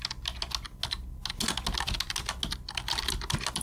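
Computer keyboard typing: quick, irregular key clicks, many a second, over a low steady hum.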